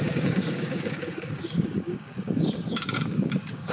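John Deere riding lawn tractors running at idle, a rough low hum, with a few sharp clicks about three seconds in and again near the end.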